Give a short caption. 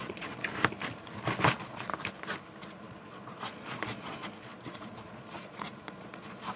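Close-miked eating sounds: a wooden fork scraping and digging through Maggi noodles and popcorn chicken in a paper cup, with chewing, as irregular soft clicks, scrapes and crunches.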